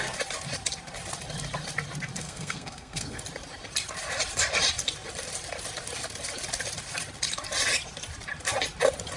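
Close-miked eating sounds: wet chewing, smacking and sucking on gelatinous braised pork skin, with irregular sticky clicks.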